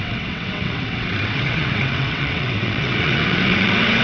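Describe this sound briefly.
Several sport motorcycles riding in a group, their engines revving up and down so the pitch rises and falls with throttle and gear changes.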